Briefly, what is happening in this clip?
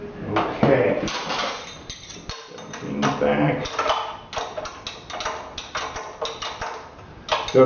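Repeated metallic clinks and rattles of steel track parts and bolt hardware being handled and fitted onto the axle post.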